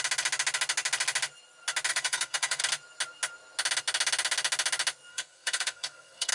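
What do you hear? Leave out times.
Hammer striking an M6 bolt used as a drift, driving the pin into the gearbox selector shaft of a short gear shifter.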